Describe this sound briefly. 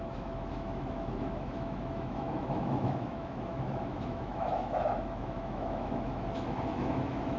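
Fukuoka City Subway 2000-series electric train running between stations, heard from inside a passenger car.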